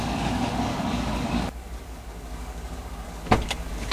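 Car engine idling, heard from inside the cabin as a steady low rumble. It cuts off abruptly partway through and gives way to a quieter idle with a sharp click about three and a half seconds in and a smaller one near the end.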